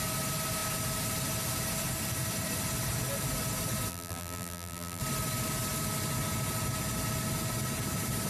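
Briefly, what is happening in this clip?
Helicopter in flight heard from inside the cabin: loud, steady engine and rotor noise with a constant high whine over a low rumble.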